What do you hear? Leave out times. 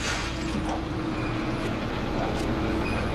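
A steady mechanical hum: one constant low tone held over a low rumble, with a few faint ticks.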